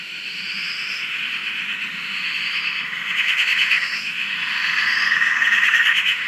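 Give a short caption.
A chorus of many frogs calling at once: a dense, fast-pulsing trill that swells and eases.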